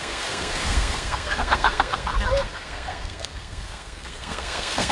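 Small waves washing onto a sandy shore in shallow sea, with gusts of wind on the microphone. Faint voices of people in the water come through briefly about one and a half seconds in.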